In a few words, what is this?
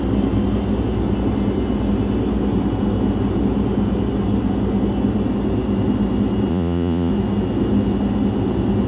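washing machine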